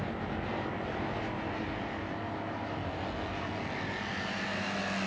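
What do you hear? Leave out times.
Propeller aircraft engine running steadily.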